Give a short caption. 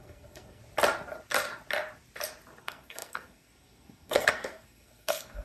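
Balls rolling and rattling through the plastic tracks of a three-tier cat ball tower as kittens bat at them, with irregular clicks and knocks of paws and balls on the plastic.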